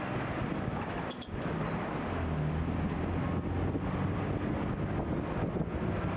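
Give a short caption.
Engine and road noise of a moving vehicle, heard from inside it as it drives along a street: a steady, dense rumble and hiss.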